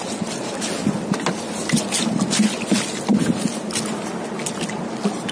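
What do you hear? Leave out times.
Wet nylon gillnet being hauled hand over hand over the gunwale of a wooden fishing boat, with irregular knocks and clicks as the net and its catch of mackerel drag over and drop against the hull.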